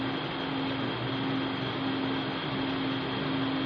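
Steady background hum: one constant low tone over an even hiss, with no distinct knocks or scrapes standing out.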